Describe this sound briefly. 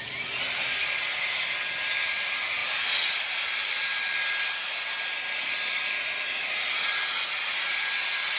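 Roidmi F8 Storm FX cordless stick vacuum cleaner running steadily: a rush of suction air with a steady high whine as its floor brush head is drawn over a rubber car floor mat.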